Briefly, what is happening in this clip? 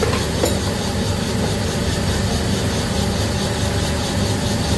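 Steady hum of a workshop machine's electric motor running.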